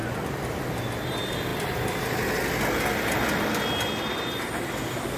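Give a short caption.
Road traffic: vehicle engines running and tyres on the road.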